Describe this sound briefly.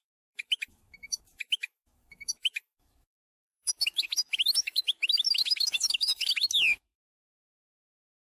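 European goldfinch singing.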